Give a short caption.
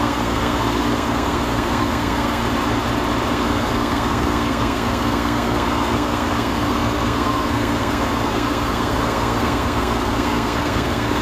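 Steady mechanical hum with a low steady tone, at an unchanging level throughout.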